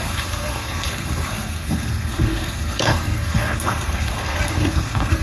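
Wooden spatula stirring and scraping a thick shallot and parsley sauce in a frying pan over low heat, with a faint simmer, as butter is worked in to finish the sauce. One sharp knock about halfway through.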